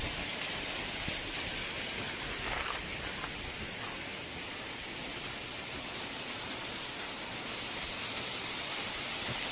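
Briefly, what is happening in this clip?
Waterfall pouring into a mountain stream: a steady rush of falling water.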